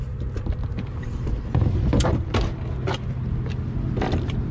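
Clicks and knocks of a DYU S2 folding electric bike being unfolded by hand, its stem and frame hinges and latches clacking into place: several sharp strokes, the loudest about one and a half seconds in, over a steady low hum.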